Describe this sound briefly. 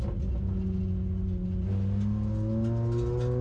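Folk-race Volvo 850's five-cylinder engine at race throttle, its pitch climbing and falling several times as the driver accelerates, lifts and shifts.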